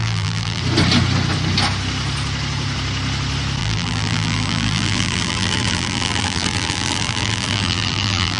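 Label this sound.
road works truck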